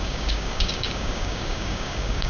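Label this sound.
computer mouse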